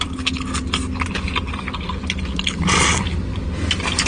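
A person chewing gravy-dipped french fries, with many small wet mouth clicks and a short breathy rush of noise about three seconds in.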